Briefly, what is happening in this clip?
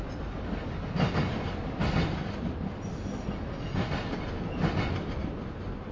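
Freight train of autorack cars rolling past, steel wheels clicking over rail joints in a steady, repeating clickety-clack.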